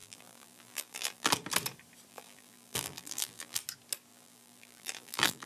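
Scattered sharp clicks and knocks of a camera and its quick-release mount being handled, coming in small clusters a second or two apart.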